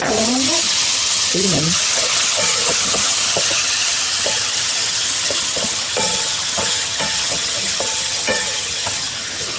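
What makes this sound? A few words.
frying food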